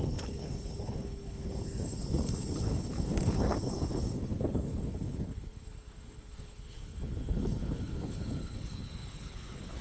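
Electric radio-controlled warbird models, an FMS F4U Corsair and an E-flite P-47, flying at a distance: their electric motors and propellers make a thin, high, steady whine that stops about halfway through, then a fainter whine that slowly falls in pitch. Under it is a heavy, gusting low rumble of wind on the microphone.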